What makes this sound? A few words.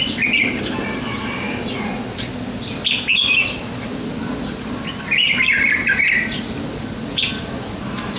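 bulbul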